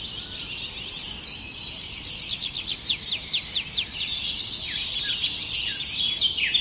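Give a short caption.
A chorus of many songbirds singing at once.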